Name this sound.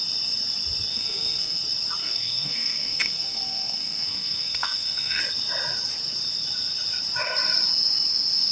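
insects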